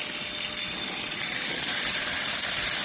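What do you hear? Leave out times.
Chunks of raw meat sizzling in hot oil in a frying pan on a portable gas camping stove.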